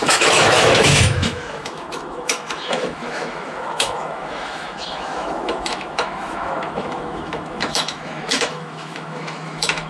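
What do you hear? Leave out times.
Scattered clicks and taps of hand tools as small 8 mm bolts are undone on a motorcycle handlebar to free a heated-grip control module.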